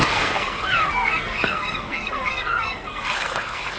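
Seagulls calling over the wash of ocean waves: many short, overlapping cries that fade out steadily.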